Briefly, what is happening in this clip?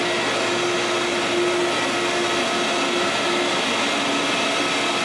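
Large-format UV-curing printers running: a steady machine whir of fans and blowers with a constant hum.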